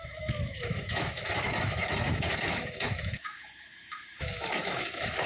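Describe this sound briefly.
Forklift moving across a gravel yard.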